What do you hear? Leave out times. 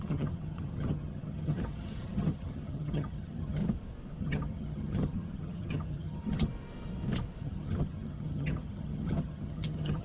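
Car driving in the rain.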